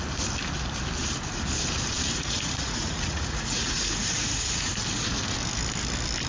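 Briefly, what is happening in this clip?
A small 16-inch BMX rolling along a gravel path: a steady crunch of tyres on grit, with scattered light clicks.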